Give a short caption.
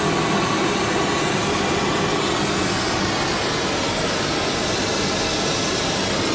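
Fusewelder gas torch burning steadily with a neutral flame, giving a loud, even hissing rush as it preheats the component toward about 300 °C.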